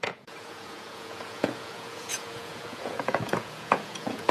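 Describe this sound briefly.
Hammer blows knocking glued, dowel-jointed timber pieces together.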